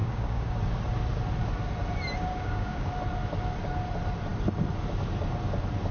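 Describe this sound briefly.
Steady road and engine noise of a car driving, heard from inside the cabin.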